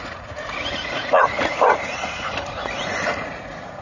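A dog barks twice, about half a second apart, a little over a second in.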